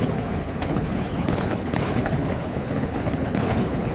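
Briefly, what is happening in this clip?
Aerial firework shells bursting one after another, a dense run of booms and crackles overlapping into a continuous low rumble.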